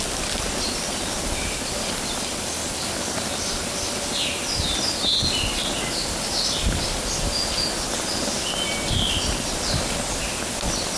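Wind buffeting the microphone in gusts, with small birds chirping repeatedly through the middle of the stretch.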